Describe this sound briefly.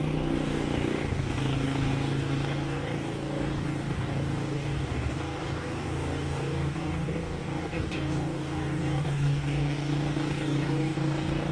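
Small single-cylinder four-stroke engine of a 125cc SSR pit bike idling steadily.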